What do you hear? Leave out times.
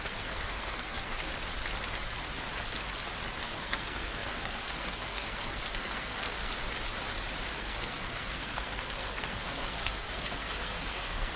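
Recorded rain falling steadily.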